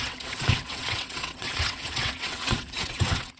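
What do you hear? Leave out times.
A silicone spatula stirring a thick chili-paste marinade in a glass bowl, with sharp ticks against the glass.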